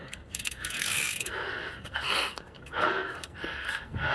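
Mountain bike drivetrain clicking and rattling in uneven bursts, chain and freewheel ratchet, as the bike is dealt with after a dropped chain.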